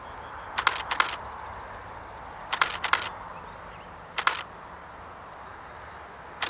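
Nikon D850 DSLR shutter firing six times: two quick pairs of frames, then two single frames.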